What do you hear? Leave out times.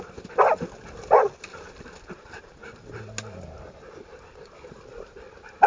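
Pig-hunting dogs barking in short bursts as they hold a wild boar.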